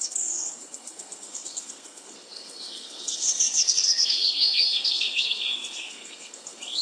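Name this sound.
bird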